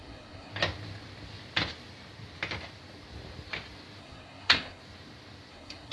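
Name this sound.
water tap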